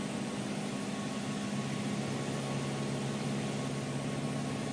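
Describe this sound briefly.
Small airplane's engine and propeller droning steadily, heard from inside the cockpit on final approach.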